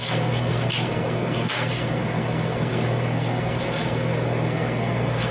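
Scattered clinks and clatters of hand tools being picked up and set down on a workbench, over a steady low hum.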